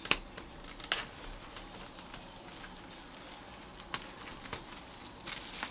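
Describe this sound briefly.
Plastic wrap on a Panini Flawless briefcase crinkling and tearing as it is pulled off by hand, with a few light clicks of handling.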